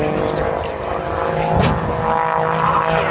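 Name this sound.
propeller aircraft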